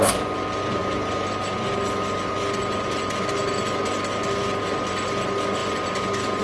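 Metal lathe switched on: a knock as it starts, then the motor and headstock gearing running steadily with a steady hum and whine.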